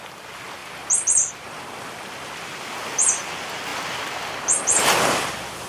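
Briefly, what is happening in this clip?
Ocean surf washing in and out in slow swells, with a few short, very high bird chirps.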